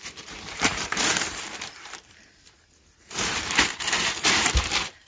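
Clear plastic bag around a packaged rug crinkling as it is gripped and lifted out of a box, in two stretches of rustling with a quieter gap between.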